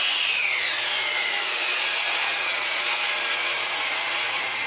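Ryobi benchtop table saw ripping a thick board of rough wild black cherry. The blade's high whine peaks just after the start, then drops in pitch and holds steady as the blade works through the cut.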